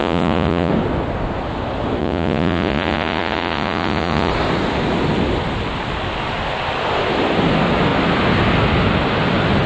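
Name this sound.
ocean surf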